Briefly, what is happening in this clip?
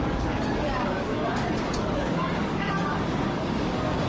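Wooden roller coaster train running on the track beside the station.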